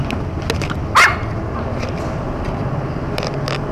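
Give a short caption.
Dog barking in short, sharp barks.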